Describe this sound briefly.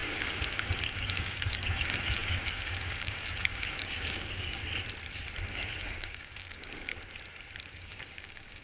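A snowboard sliding and scraping over packed, crusty snow, a steady crackly hiss, with wind rumbling on the microphone.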